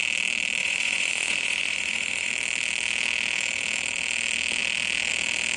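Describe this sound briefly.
TIG welding arc buzzing steadily while a joint on front-mount intercooler piping is welded.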